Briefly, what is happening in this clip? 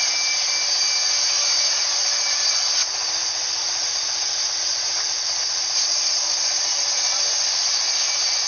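Sawmill band saw running and ripping rain tree planks, a steady high-pitched noise of the blade cutting through wood.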